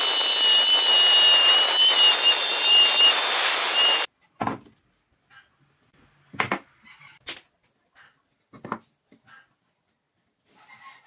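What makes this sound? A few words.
angle grinder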